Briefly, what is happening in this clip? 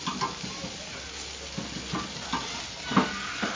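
Chicken wings sizzling on a charcoal barbecue grill as they are turned over, with a steady hiss and many sharp clicks and knocks of handling on the grill.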